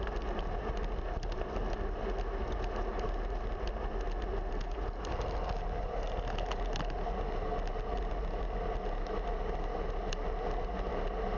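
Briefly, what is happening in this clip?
Steady wind noise buffeting a handlebar-mounted camera's microphone, with tyre and road rumble from a road bike rolling at speed on asphalt.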